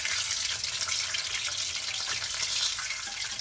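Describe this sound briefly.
Pork hock deep-frying in hot oil, its skin fried crisp: a steady sizzle with dense crackling.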